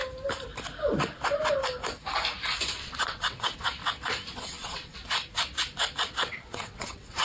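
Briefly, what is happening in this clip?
Foam-tipped ink blending tool dabbed and rubbed along the edges of paper cards.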